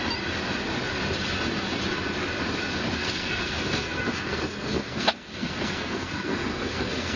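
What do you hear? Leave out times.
Coal train's steel freight cars rolling past at speed: a steady rumble of wheels on rail.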